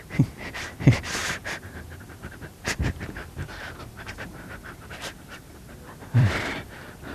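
A man panting and grunting with exertion in short, heavy, irregular breaths, with a couple of sharp knocks, probably feet on the stage floor.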